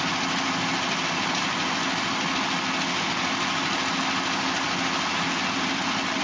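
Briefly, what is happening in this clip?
Portable band sawmill's engine running steadily at a constant pitch.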